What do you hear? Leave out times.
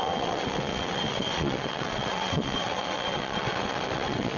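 Distant Boeing 737-800's CFM56 jet engines at taxi power: a steady whine over a noisy rumble.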